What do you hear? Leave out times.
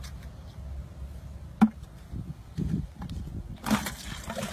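Water splashing and sloshing.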